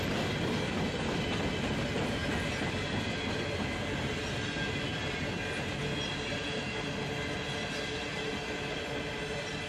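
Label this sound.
freight train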